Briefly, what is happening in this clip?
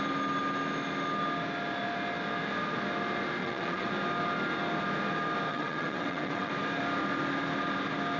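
SNCF BB 7200 electric locomotive with its Corail coaches pulling slowly away from the platform: a steady whine of several tones from its chopper traction equipment over the rumble of the moving train.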